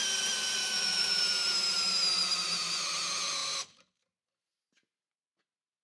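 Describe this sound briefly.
Milwaukee M18 compact cordless drill on a Forge battery running against a dynamometer's load.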